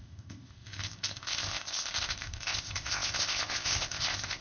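Clear plastic packaging crinkling as it is handled, a dense crackle that starts about a second in and goes on.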